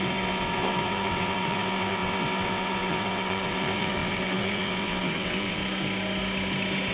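Road roller's Isuzu 4LB1 diesel engine idling steadily and running well, its no-start fault from a corroded fuse box now cured.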